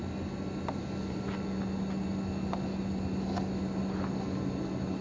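Electric-converted 12-foot Telemaster RC airplane in flight: the steady, even-pitched drone of its 20x12 wood propeller driven by a Turnigy HXT 63-64-B 230Kv brushless outrunner motor. A few faint short clicks sound over it.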